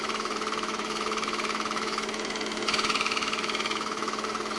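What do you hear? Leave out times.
8mm film projector running: a steady mechanical hum with a few brief, sharp clicks scattered through it.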